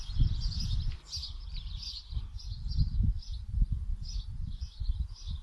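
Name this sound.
bird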